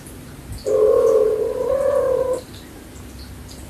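A domestic cat gives one long, drawn-out meow that starts about a second in and lasts under two seconds, its pitch wavering slightly.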